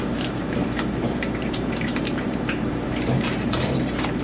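Crinkling and crackling of a foil cheese packet being torn open by hand, scattered at first and thickest about three and a half seconds in.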